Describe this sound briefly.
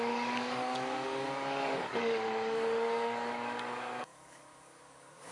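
Ferrari F430 Scuderia's V8 accelerating hard, its pitch climbing through several quick upshifts with short drops between gears.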